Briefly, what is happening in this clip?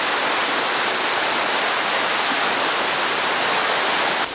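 Floodwater rushing through a swollen creek, a steady even rushing noise.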